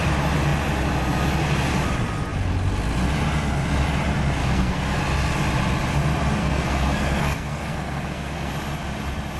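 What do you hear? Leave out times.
CAT D5K2 XL crawler dozer's diesel engine running steadily under load while it pushes dirt.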